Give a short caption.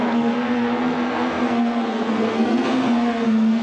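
International pulling tractor's engine running hard at full throttle under load while pulling the sled. A high whine climbs steadily in pitch through the pull.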